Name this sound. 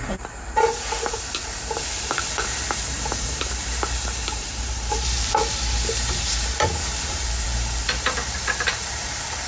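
frying food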